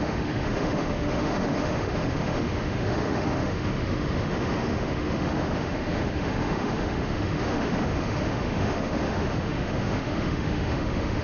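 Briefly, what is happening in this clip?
Electric motor and propeller of a Quanum Observer RC plane running at steady cruise throttle: a steady whine over wind rush.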